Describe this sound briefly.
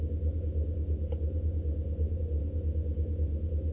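Truck engine idling steadily with an even low rumble.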